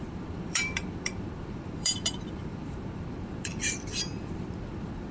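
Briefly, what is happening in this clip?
Spoon and tableware clinking against dishes.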